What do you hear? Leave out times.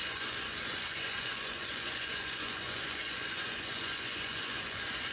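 Hottop drum coffee roaster running steadily early in the roast: the beans, still pale, tumble and rattle with a fine continuous ticking as the agitator turns them in the drum, over the machine's steady running noise.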